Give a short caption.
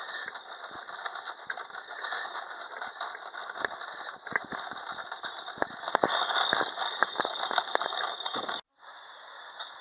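Footsteps walking on a brick-paved footpath: irregular knocks and scuffs over a steady background hiss.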